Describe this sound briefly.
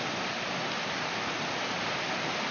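Steady rain falling.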